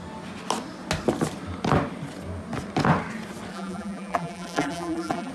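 A knife blade and hands knocking against a cardboard phone box as its seal stickers are slit. There are about eight sharp taps, the two loudest a second apart in the middle.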